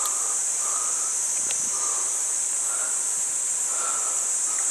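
Steady, high-pitched chorus of insects, with short, fainter lower calls repeating about once a second.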